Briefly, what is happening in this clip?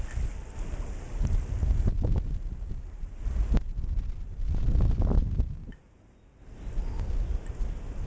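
Wind buffeting the microphone in rough gusts over the wash of ocean surf.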